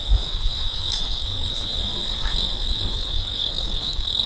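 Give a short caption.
Crickets chirping in a steady, high chorus, with an uneven low rumble underneath and a few faint scattered clicks.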